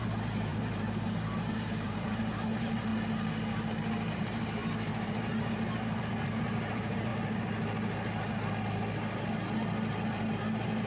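Mahindra 585 DI tractor's four-cylinder diesel engine running steadily under load as it drives a rotavator through flooded paddy-field mud, with a constant low hum.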